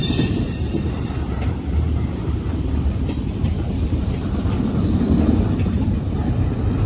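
Mixed freight cars of a CSX manifest train rolling past: a steady rumble of steel wheels on the rails.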